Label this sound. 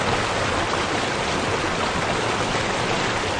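river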